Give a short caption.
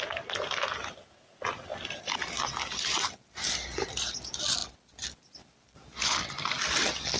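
Cats crunching dry kibble: faint, irregular stretches of crackly chewing, broken by short pauses.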